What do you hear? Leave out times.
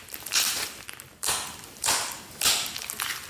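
Glossy slime mixed with small foam beads being squeezed and poked by hand.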